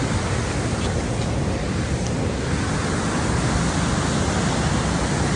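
Steady wind buffeting the phone's microphone, a loud low rumble that rises and falls slightly.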